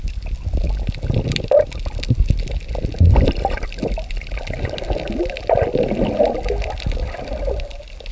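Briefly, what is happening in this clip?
Water sloshing and bubbling, heard muffled through a camera held underwater.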